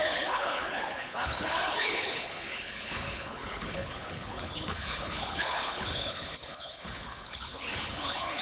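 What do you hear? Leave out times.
Basketball game in a gym: a ball bouncing on the hardwood and players' voices, echoing in the large hall.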